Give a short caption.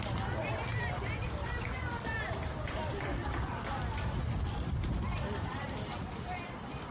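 Several voices of players and spectators shouting and calling out at once across a softball field, with a few sharp snaps among them.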